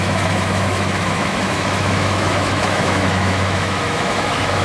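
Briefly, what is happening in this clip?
Kubota DC-70 rice combine harvester's diesel engine running steadily under load while the machine cuts and threshes rice, a low droning hum with mechanical clatter over it. A faint high beeping comes and goes a few times.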